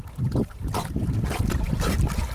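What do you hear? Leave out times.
Wind rumbling on the microphone over the splashing of a dog swimming in the sea.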